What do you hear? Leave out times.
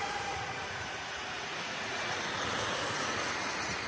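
SNCF double-deck electric train rolling past.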